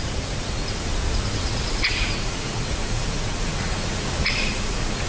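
Steady hiss from the outdoor microphone, with an animal's short, sharp call twice, about two and a half seconds apart, the first a little before halfway and the second near the end.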